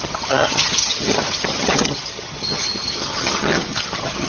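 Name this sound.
footsteps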